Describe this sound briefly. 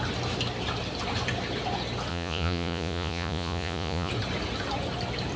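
Steady trickling and dripping of water in aquarium tanks, with a low steady hum underneath.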